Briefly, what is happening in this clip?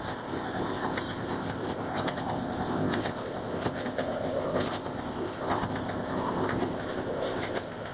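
Ride-on mall kiddie train rolling around its track: a steady, noisy rumble and rattle with scattered small clicks.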